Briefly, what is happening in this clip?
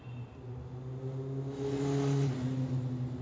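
A motor vehicle driving past on the street.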